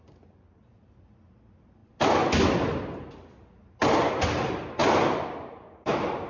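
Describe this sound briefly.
Ruger 57 pistol firing 5.7×28mm rounds.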